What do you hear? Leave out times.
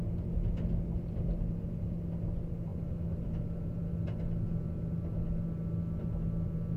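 Class 197 diesel multiple unit heard from inside the carriage while under way. The underfloor diesel engine drones at a steady pitch over the rumble of the wheels on the rails.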